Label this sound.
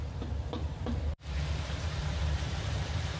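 frying food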